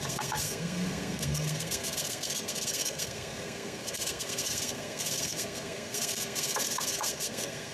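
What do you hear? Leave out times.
A thin steel wire scratching and rattling in the brass tubes of an Isuzu truck radiator core as it is pushed through to clear them, in repeated scraping bursts with a few short high pings.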